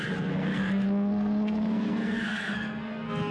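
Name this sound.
car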